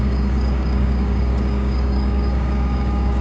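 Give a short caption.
Diesel engine of the Scania 113 crane truck running steadily to drive the crane's hydraulics while it lifts the ball mill: a constant low drone with a hum. Crickets chirp steadily behind it.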